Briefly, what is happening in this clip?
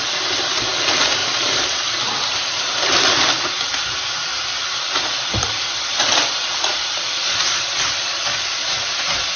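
A pot of water at the boil, with the crinkle and rustle of a plastic noodle bag being handled and dry noodles being poured into the pot.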